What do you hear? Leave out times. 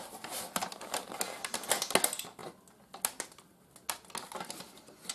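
Sheet-metal chassis and plastic parts of a broken Blu-ray player clicking, rattling and scraping as it is handled and pulled apart by hand.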